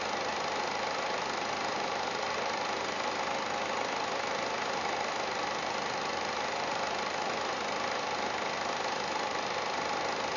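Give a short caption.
Home-movie film projector running: a steady, unchanging mechanical whir and drone from its motor and film drive.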